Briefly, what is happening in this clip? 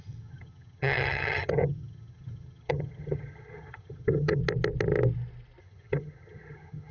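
Fishing boat at sea.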